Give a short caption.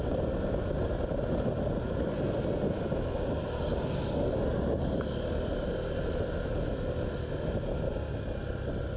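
Honda 125cc motorcycle engine running while the bike is ridden through traffic.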